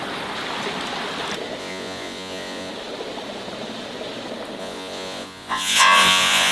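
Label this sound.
pouring liquid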